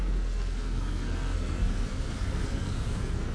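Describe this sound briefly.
Street traffic: motor vehicles running and passing close by.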